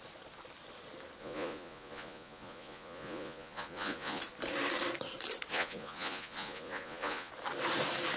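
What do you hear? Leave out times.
Lop-eared rabbits biting and chewing a fresh celery stalk.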